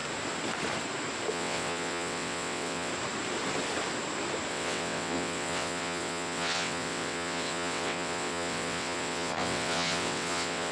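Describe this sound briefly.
Steady rush of flowing water, with a few brief knocks scattered through it and a thin, high steady tone above.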